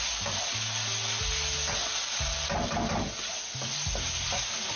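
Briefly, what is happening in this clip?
Chicken, yardlong beans and lime leaves sizzling in red curry paste in a wok, with a spatula scraping the pan in repeated stirring strokes.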